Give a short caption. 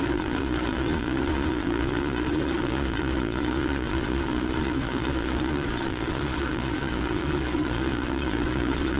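Pot of curry chicken simmering under a glass lid on an electric stove, a steady bubbling rumble.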